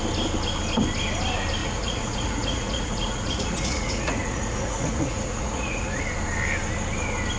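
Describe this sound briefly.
Crickets and other insects chirring in a steady, evenly pulsing chorus at dusk in the forest.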